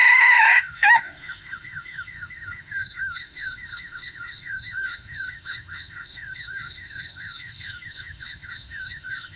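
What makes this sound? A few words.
rooster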